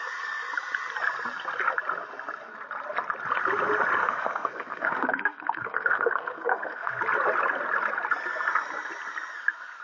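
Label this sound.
scuba bubbles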